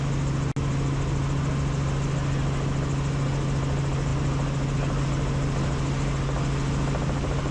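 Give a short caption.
Helicopter engine and rotors running steadily in flight, heard from inside the cabin.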